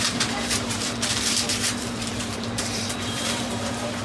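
Steady street background din: a low rumble of road traffic under a constant hum that holds one pitch, with scattered faint ticks.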